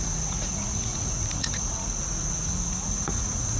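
Insects trilling in one steady, high, even tone, with a single sharp click about one and a half seconds in and a fainter click near the end.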